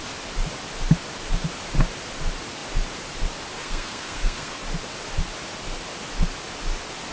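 Walking footsteps thudding through a body-worn camera, about two a second, over a steady hiss.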